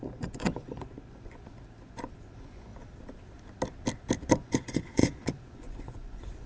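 Sharp hard-plastic clicks and knocks of kayak mounting hardware (YakAttack track mounts and RoboGrip holders) being handled and fitted: a few scattered clicks, then a quick run of them about four seconds in.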